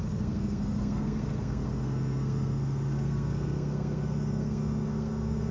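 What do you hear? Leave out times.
Vintage piston aircraft engine running steadily.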